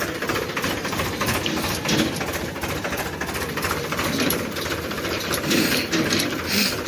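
Powertrac Euro 50 tractor's three-cylinder diesel engine running steadily as it tows a loaded farm trolley, with a fast even diesel clatter.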